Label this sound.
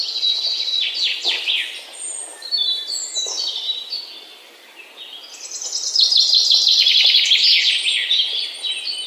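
songbird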